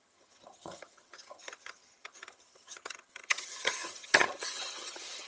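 Hands handling a snowmobile helmet: scattered small clicks, taps and rustles, with one louder knock a little past the middle.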